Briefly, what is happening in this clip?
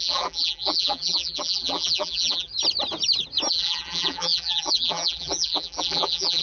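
Newly hatched chicks peeping nonstop, a dense chorus of short high chirps.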